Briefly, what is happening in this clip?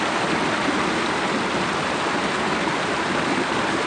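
Rocky mountain stream rushing and tumbling over boulders in a steady rush of water.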